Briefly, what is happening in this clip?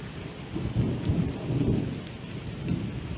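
Rain falling on forest foliage, with scattered drops striking close by, over an uneven low rumble of thunder during a thunderstorm.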